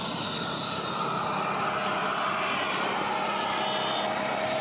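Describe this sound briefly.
Jet engines of a Boeing 787-8 Dreamliner on the runway.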